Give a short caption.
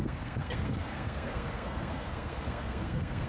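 Waterfront city ambience: a steady wash of wind and water noise with a low rumble, and wind buffeting the microphone.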